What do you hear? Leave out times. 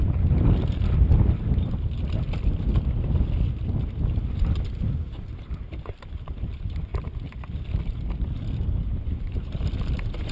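Mountain bike rolling fast down a bumpy dirt trail, its tyres rumbling and the ride clattering, with wind buffeting the microphone.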